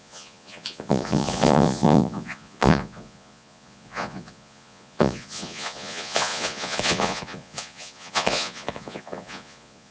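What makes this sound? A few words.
plastic cup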